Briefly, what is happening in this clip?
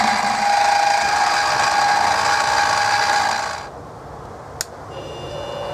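Milling machine spindle turning a drill bit, cross-drilling through the pulley hub and shaft for a pin.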